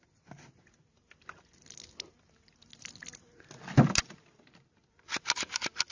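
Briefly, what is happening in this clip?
The slide of a sand- and mud-fouled Beretta 92FS pistol racked by hand.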